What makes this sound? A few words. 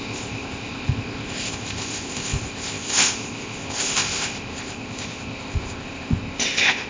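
plastic sheet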